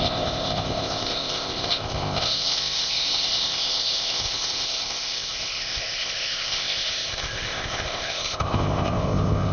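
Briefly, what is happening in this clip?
Homemade circular sawmill ripping a mahogany log into boards: a large spinning blade cutting through the wood over a steadily running engine. The sound changes abruptly several times.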